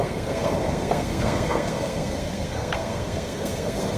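Metal serving tongs clicking against buffet trays and a plate, a sharp click at the start and a few lighter ones later, over a steady rumbling background noise.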